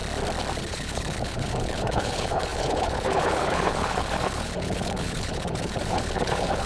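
Renault Mégane R26.R's turbocharged 2.0-litre four-cylinder engine running under load, heard from inside the cabin over tyre and road noise. The engine note holds steady.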